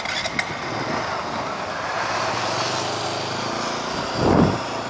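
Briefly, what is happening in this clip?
TVS Apache RTR 160 single-cylinder engine running at low speed while riding off, heard from the rider's helmet microphone.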